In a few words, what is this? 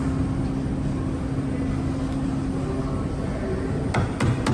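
mallet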